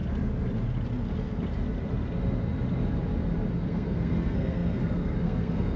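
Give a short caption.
A 1966 AMC Marlin driving along at a steady cruise, heard from inside the cabin: a steady low rumble of engine and road noise.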